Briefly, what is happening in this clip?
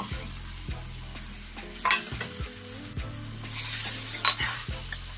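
Onion-tomato masala sizzling in a kadai as raw chicken pieces are stirred into it with a perforated metal ladle.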